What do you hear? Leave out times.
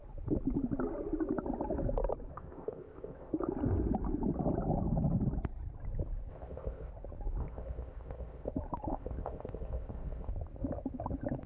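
Muffled water sloshing and gurgling, heard through a GoPro's waterproof housing as the camera bobs just under the surface.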